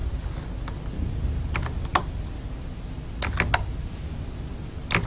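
Sparse computer keyboard keystrokes as a short word is typed: a few single clicks, then a quick run of three or four near the middle, and one more near the end.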